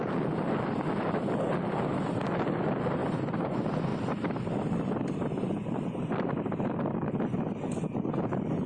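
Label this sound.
wind noise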